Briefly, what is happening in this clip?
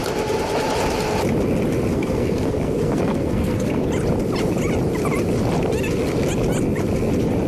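Bicycle rolling along the trail: steady tyre hum and rushing wind on the microphone.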